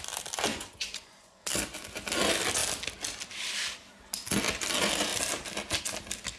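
Wheel pizza cutter rolling through a crispy, freshly stone-baked pizza crust, crackling and crunching in three cutting strokes with short pauses between them.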